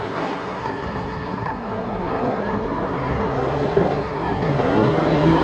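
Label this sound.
snowplow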